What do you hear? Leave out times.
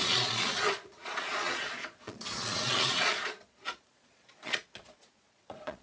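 Plough plane cutting a groove along the edge of a softwood board.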